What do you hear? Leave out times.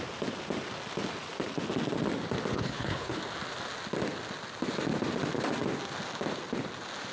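Aerial fireworks going off in a continuous barrage.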